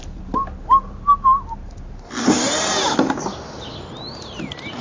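Cordless drill working a screw into a plywood crate panel, spinning up and winding down in a short burst a little over two seconds in and starting again at the end. Before it, a few short whistled notes.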